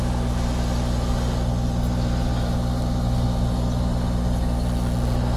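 Steady low hum with a faint hiss, the unexplained static noise on the recording, unchanged as the hot air nozzle is lifted away.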